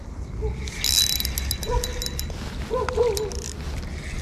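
Fishing reel cranked fast, a high whir with many clicks, as a small fish is reeled quickly across the water to the boat. Two short animal calls with a wavering pitch come about two and three seconds in.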